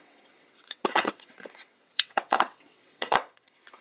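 Steel machinist jack parts being handled in their wooden box: several sharp clinks and knocks as the pieces are lifted, knocked together and set down, the first few about a second in.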